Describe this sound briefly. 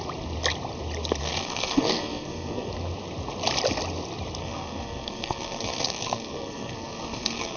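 Shallow lake water lightly splashing and trickling around a small child as he wades and sits down in it.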